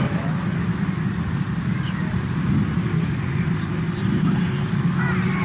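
A steady low engine hum, unchanging throughout.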